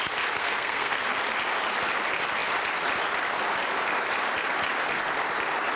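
Audience applauding, steady, then dying away near the end.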